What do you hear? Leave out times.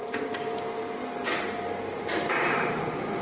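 Original Schindler geared traction lift machine (electric motor and gearbox) starting up: a steady whine and a few sharp clicks.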